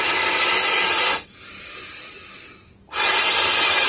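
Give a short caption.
A transparent vinyl beach ball being blown up by mouth.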